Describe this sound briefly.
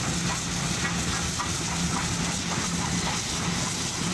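Steam locomotive working past with a train of coaches, its exhaust and steam hissing over the rolling of the carriages.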